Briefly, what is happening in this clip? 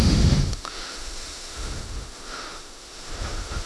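Gusty wind buffeting the microphone in irregular low rumbles.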